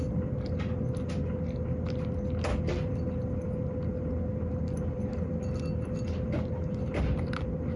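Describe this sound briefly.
Cat eating dry kibble: a steady run of small crunches and clicks, with a few sharper clicks now and then.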